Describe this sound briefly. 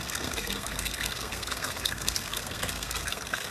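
Steady rushing, trickling noise like running or pouring water, with a low rumble underneath.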